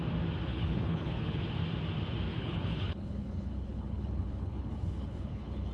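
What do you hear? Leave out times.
Steady road noise of a car driving, heard from inside the cabin, a low rumble under a hiss.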